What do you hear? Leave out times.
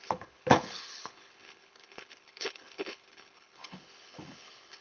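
A screwdriver drives screws into the aluminium case of a power inverter, with scattered clicks, scrapes and knocks as the metal case is turned over and set down on a wooden table.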